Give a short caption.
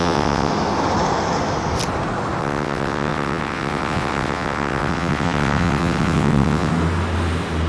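City road traffic: a steady rush of passing cars that swells as vehicles go by.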